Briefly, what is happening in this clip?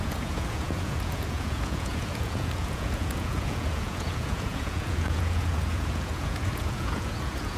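Steady rain falling, an even continuous hiss with a low rumble underneath.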